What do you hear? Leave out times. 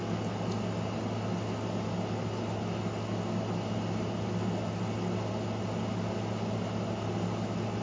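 A steady low hum with an even hiss over it, unchanging throughout, like a fan or air conditioner running in a small room.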